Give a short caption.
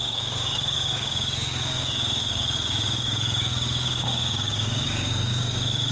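A night chorus of crickets and other insects, a steady high pulsing trill all the way through.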